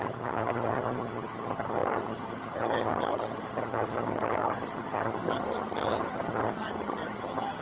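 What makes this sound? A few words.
boat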